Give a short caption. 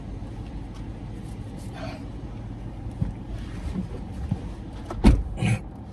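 Steady low hum inside a parked car's cabin, with scattered clicks and rustles of food packaging being handled.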